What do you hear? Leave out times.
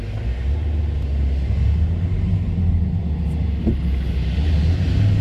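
Car engine and road noise heard from inside the cabin.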